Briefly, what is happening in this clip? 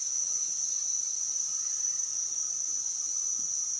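Insect chorus: a steady, shrill, high-pitched drone that holds unbroken throughout, with a fainter lower tone beneath it.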